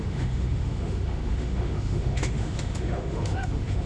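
A steady low engine idle under the indistinct talk of a crowd of bystanders, with a few short clicks about two and a half seconds in.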